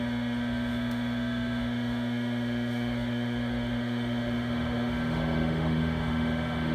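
A generator running, heard as a steady hum made of many tones stacked together, which drowns the scene. The hum gets a little stronger about four and a half seconds in.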